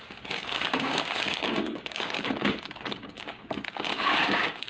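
Clear plastic wrappers around squishy toys crinkling and rustling as they are handled, with a few light knocks among them.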